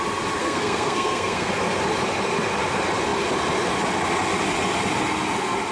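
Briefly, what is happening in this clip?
Newag Impuls electric multiple unit passing at speed, with the rumble and hiss of wheels on rail and a faint whine.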